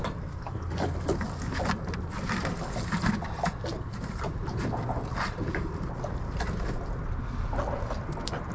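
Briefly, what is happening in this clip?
Scattered clicks and knocks of fishing tackle and bait being handled aboard a small fiberglass skiff, over a steady low rumble.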